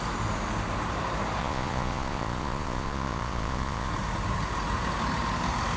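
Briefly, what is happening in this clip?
Diesel train at a station platform.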